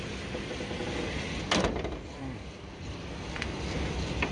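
1997 GMC Sierra pickup's engine running steadily, circulating the radiator flush just added to the cooling system. A sharp knock sounds about two seconds in, and a few light clicks come near the end.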